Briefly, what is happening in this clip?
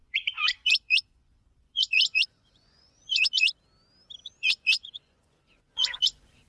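Rain quail calling.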